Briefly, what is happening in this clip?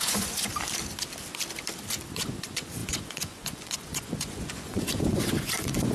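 Knife blade whittling a thin wooden stick: a quick, irregular run of sharp clicks and short scrapes as it cuts into the wood.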